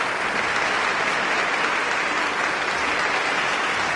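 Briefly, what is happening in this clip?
A large concert-hall audience applauding steadily, the dense clapping of a full house welcoming the pianist onto the stage.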